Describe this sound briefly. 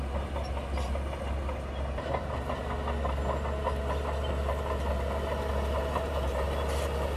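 Heavy crawler bulldozer's diesel engine running under load, with a continuous metallic clatter of its tracks.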